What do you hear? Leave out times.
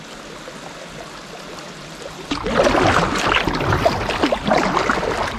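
River water around a kayak.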